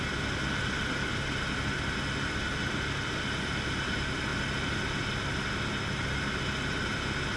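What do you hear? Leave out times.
Helicopter in flight heard from inside the cabin: a steady drone of engine and rotor with a constant whine above it.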